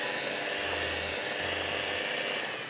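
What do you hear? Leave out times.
Anex electric beater running steadily, its motor whine even throughout, as it creams butter with powdered sugar for cake batter.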